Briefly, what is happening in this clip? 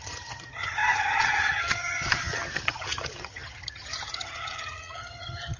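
Rooster crowing.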